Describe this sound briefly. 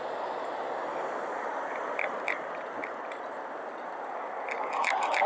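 Steady background noise of outdoor town ambience.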